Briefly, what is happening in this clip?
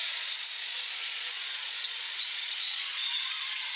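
Din of a big hall with many volleyball games going at once: overlapping voices and shouts, high sneaker squeaks on the court flooring, and scattered ball hits.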